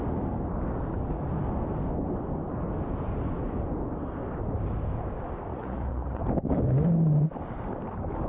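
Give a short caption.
Loud rumbling wind buffeting the microphone over the roar of breaking surf.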